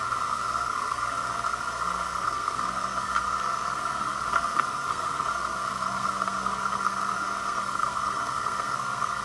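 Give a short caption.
Steady background hiss, strongest in a narrow mid-pitched band.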